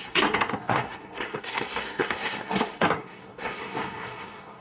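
Handling noise of a small cardboard trading-card box and a plastic box cutter on a table: a quick run of sharp clicks, taps and plastic crackling, a firmer knock about three seconds in, then a soft rush.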